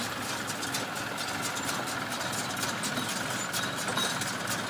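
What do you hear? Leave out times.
New Holland tractor's diesel engine running steadily.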